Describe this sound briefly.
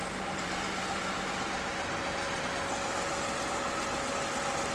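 Diesel engine of a rail maintenance draisine running steadily as the vehicle moves slowly along the track.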